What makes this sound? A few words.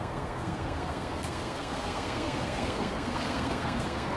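train horn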